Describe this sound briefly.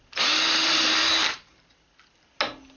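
Ryobi cordless drill driving two screws into a small block of wood, in two short runs of the motor.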